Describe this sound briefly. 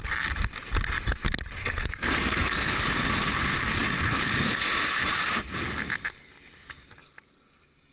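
Loud aircraft engine and slipstream noise with heavy wind buffeting on the microphone during a static-line parachute exit.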